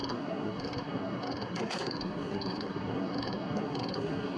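Cricket chirping steadily, a short high trill repeated about one and a half times a second, over a steady hiss of outdoor background. One sharp knock about two seconds in.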